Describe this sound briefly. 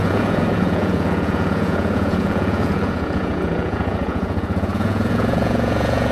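ATV engine running at low speed as it rolls along a paved lane.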